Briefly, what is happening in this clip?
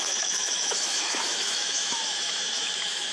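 Forest ambience.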